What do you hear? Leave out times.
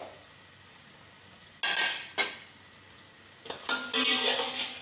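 Metal spatula scraping and knocking against a metal wok in about a dozen irregular strokes, over a low steady sizzle of egg frying in oil.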